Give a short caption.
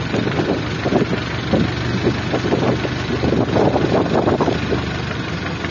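Wooden fishing boat's engine running steadily while trolling, a constant low hum.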